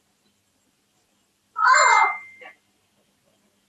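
A single short animal call, about half a second long, about halfway through, its pitch rising and then falling.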